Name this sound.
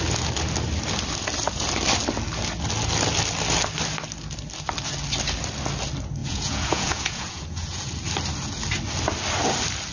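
plastic mailer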